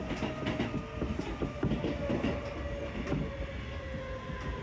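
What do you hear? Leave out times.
Electric commuter train heard from inside the car.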